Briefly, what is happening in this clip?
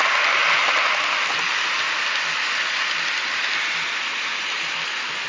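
HO-scale model freight train running along the track: a steady rolling rattle of its wheels on the rails and the mechanism of the model.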